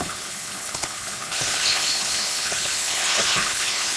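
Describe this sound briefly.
Minced beef and pork landing in a stainless steel pan of frying onions and sizzling in the hot oil.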